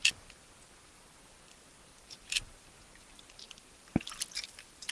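Knife sawing and crunching into a small fish held in the hands: scattered short crunches and scrapes, with a quick run of clicks and a low knock about four seconds in.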